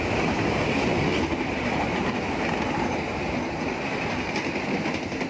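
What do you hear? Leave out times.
Bangunkarta passenger train's coaches running past on the rails: a loud, steady wheel-on-rail rush with clickety-clack, easing off as the last coach pulls away.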